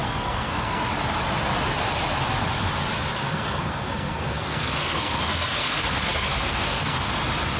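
Road traffic on a wet street: a steady wash of tyre noise, swelling into the loud hiss of a car's tyres on wet pavement as it passes, loudest about five and a half seconds in.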